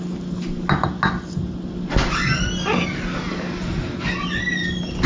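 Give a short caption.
Wire whisk clicking and scraping against a stainless steel mixing bowl while flour is stirred into wet banana-bread batter.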